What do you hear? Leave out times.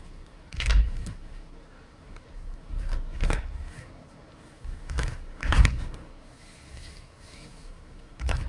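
Stone pestle striking and crushing a block of gym chalk in a stone mortar: a dozen or so thunks at irregular intervals, each with the crunch of chalk breaking.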